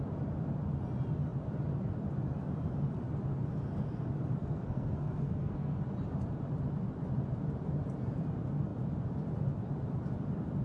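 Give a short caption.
Steady airliner cabin drone of engines and rushing air, heavy in the low end and unchanging throughout.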